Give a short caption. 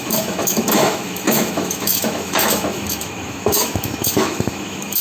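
Wooden spatula scraping and tapping in a granite-coated nonstick kadai as thick milk-powder and ground-pistachio batter is stirred, in irregular short scrapes and knocks.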